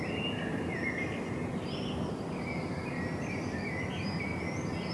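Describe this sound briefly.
Outdoor city ambience.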